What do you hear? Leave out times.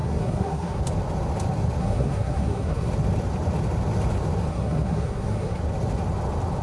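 Steady road noise of a car driving at highway speed: a constant low rumble of tyres and engine.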